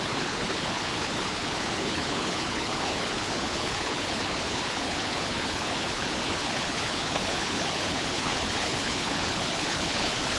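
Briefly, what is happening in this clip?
Steady rush of white water from the Zambezi below Victoria Falls: an even, unbroken hiss with no pauses.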